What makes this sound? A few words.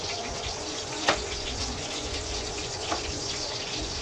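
knife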